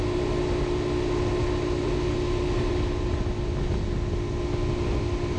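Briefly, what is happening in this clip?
2007 Honda VFR motorcycle's V4 engine running at a steady pitch while riding, over a constant low rumble of wind on the microphone.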